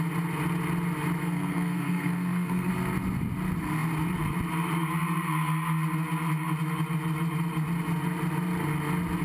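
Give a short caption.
Gaui 500X quadcopter's electric motors and propellers running with a steady hum in flight, heard from the camera on its frame.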